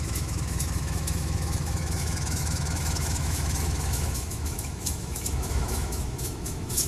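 Diesel-electric locomotive engine running with a steady low rumble as the locomotive approaches slowly at the head of a ballast train.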